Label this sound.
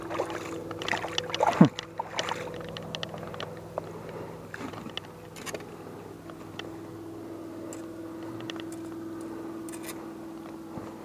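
water splashing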